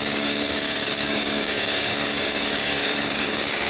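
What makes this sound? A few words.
impact driver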